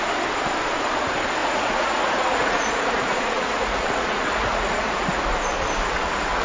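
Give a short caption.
Steady rushing of a mountain valley stream, with a thin, high-pitched whine held above it.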